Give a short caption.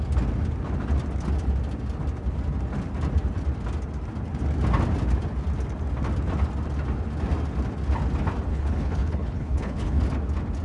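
A car driving along a road: a steady low rumble from the engine and tyres, with a few short knocks.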